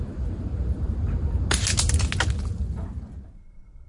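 Wind rumbling on the microphone, dropping away near the end, with a quick run of about five sharp clicks about two seconds in.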